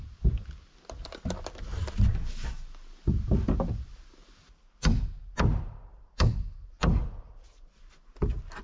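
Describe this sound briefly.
A hammer driving nails into milled pine wall framing: runs of sharp knocks, several blows to a nail, with short pauses between runs.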